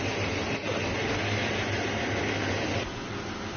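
Twin-screw snack extruder production line running: a loud, steady machine noise with a constant low hum and a hiss over it, dropping in level about two and a half seconds in.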